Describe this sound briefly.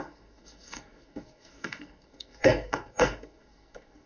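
Metal parts of a folding knife's handle clicking and tapping against each other as they are handled and fitted together.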